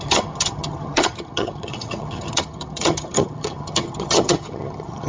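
Irregular sharp clicks and taps of a plastic dash cover being handled and pressed against a truck's dashboard.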